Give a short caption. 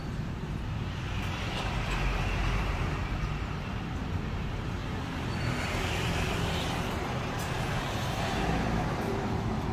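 Road traffic.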